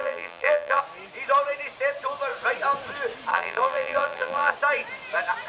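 Speech only: a commentator talking fast and without a break.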